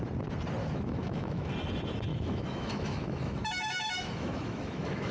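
A vehicle horn blares once, briefly, about two thirds of the way in, over the steady rumble and wind buffeting of a lorry moving at speed, with wind striking the microphone on top of the cab.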